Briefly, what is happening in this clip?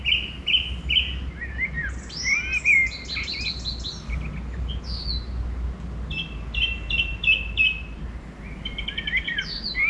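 Several songbirds singing.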